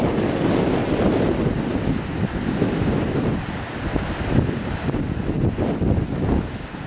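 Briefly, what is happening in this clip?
Wind buffeting the microphone in irregular gusts over a steady rushing hiss of flowing water.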